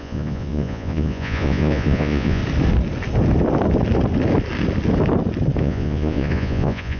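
Wind buffeting the microphone: an irregular, gusting low rumble.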